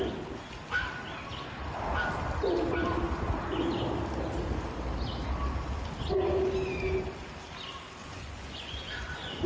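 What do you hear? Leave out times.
Black swans calling: about a dozen short, tuneful calls spread through the stretch, with high bird chirps and peeps throughout.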